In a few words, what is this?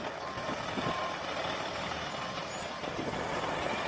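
concrete mixer truck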